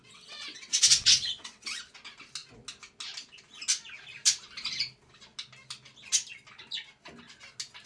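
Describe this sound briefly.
Budgerigars chattering: a steady stream of short, high chirps and squawks.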